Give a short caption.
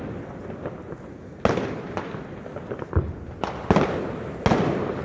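Fireworks going off.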